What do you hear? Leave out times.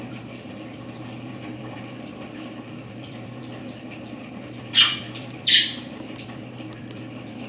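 Water trickling and dripping steadily from a bird-shower ring onto lettuce in a plastic tub, under a low steady hum. Budgerigars give about eight short, sharp calls spread through it, the loudest sounds here.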